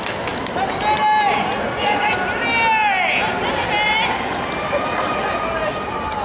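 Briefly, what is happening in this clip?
Baseball players' voices calling out across the field: several drawn-out shouts with rising and falling pitch.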